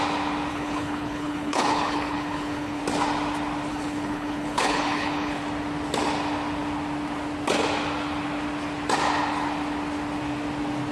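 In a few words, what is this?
tennis racket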